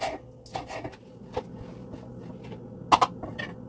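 Kitchen knife slicing green beans on a wooden cutting board: several scattered knife knocks in the first second and a half, then a louder double knock about three seconds in.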